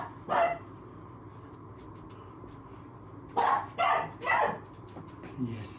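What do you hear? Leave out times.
A small puppy barking in short, sharp yaps.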